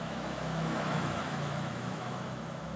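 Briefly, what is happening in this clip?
A road vehicle passing by.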